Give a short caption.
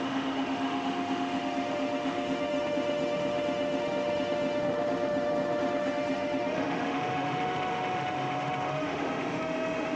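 XY OQ 7000A 300 mm table-napkin folding machine running steadily: a dense mechanical clatter under a whine of several held tones.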